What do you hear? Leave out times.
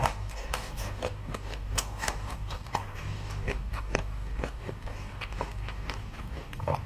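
Close-up biting and chewing of a frozen purple grape-bunch-shaped treat, its hard outside cracking into crisp crunches.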